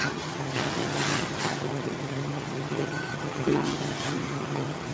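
Steady hum of fast-food kitchen equipment, with scattered clatter and a louder knock just before four seconds in.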